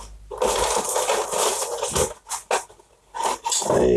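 Cardboard boxes being handled and shifted inside a cardboard shipping box: scattered rustles and light knocks, with one sharp tap between two and three seconds in.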